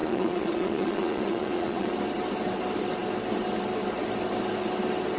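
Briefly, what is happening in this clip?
Pushback of a Boeing 787-9: a pushback tug's engine hums low under a steady aircraft whine that slowly rises in pitch.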